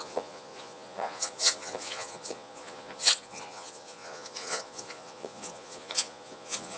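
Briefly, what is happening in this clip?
Close-miked eating of fried chicken: a person bites and chews, with many irregular crunches and smacks. A faint steady hum runs underneath.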